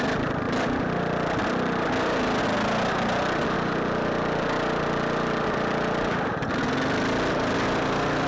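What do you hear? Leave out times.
Modified racing lawn mower engine running steadily while the mower drives over a rough dirt track, with occasional short knocks.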